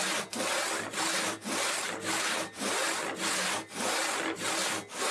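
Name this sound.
hand saw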